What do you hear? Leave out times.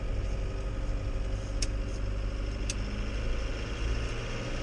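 The 2.0-litre turbodiesel of a 1993 Iveco Turbo Daily, heard from inside the cab, pulling under an 800 kg load.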